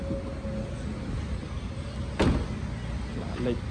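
Tailgate of a 2002 Hyundai Starex van slammed shut: a single loud thud about two-thirds of the way through, over a steady low rumble.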